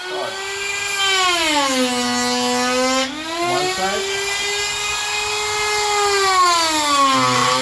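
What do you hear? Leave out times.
Electric die grinder whining at speed while its homemade eye-cutting burr, a hollowed burr with small teeth cut around its rim, carves into wood.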